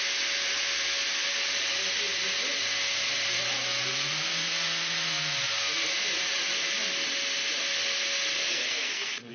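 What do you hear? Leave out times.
Mirka Ceros electric random orbital sander running against wood, with a steady motor whine over a loud sanding hiss.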